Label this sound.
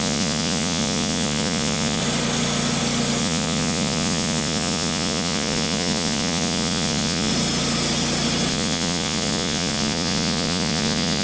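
sawmill engine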